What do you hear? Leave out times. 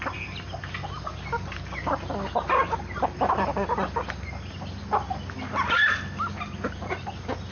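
A flock of chickens clucking as they feed, many short calls scattered throughout.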